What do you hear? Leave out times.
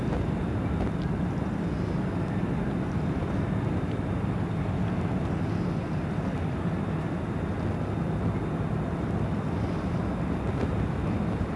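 Steady low outdoor rumble of background noise, even in level throughout, with no distinct events.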